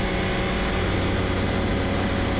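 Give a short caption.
Ranabot light helicopter's engine and rotor heard from inside the cockpit in flight: a steady, unbroken drone with a strong low hum, its tone shifting slightly a couple of times.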